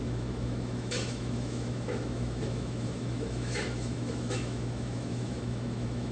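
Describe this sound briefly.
Steady low hum of restaurant kitchen equipment.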